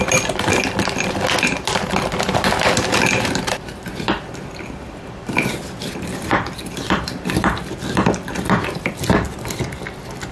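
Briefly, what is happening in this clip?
A wooden spoon stirring and scraping thick yogurt with frozen blueberries in a glass jar.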